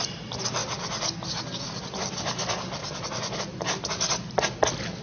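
Soft pastel stick scratching across pastel paper in quick repeated strokes, over a steady low hum. Two sharper clicks come about four and a half seconds in.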